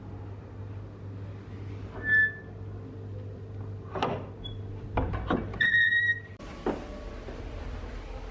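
A brass barrel bolt on a wooden door being slid back, with a cluster of sharp metal clicks and knocks, two short squeaks, and a last click as the door swings open.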